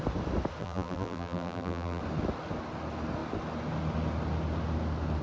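1981 Lakewood P-223 20-inch box fan running on high speed, its airflow rushing over the microphone with uneven buffeting. The air noise settles into a steadier hum in the second half.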